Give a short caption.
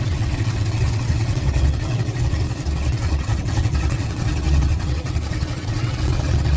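Big-block 440 V8 of a Dodge drag truck idling before a run with a steady low rumble.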